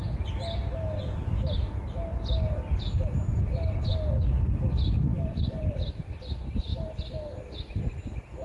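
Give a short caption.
A dove cooing from a chimney cap.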